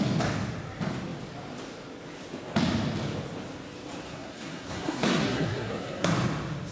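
Bodies landing on tatami mats as aikido students take breakfalls after throws: about six separate thuds in a reverberant hall, irregularly spaced, over background voices.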